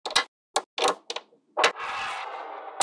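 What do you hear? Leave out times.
Small neodymium magnet balls clicking as they snap together: a few single clicks.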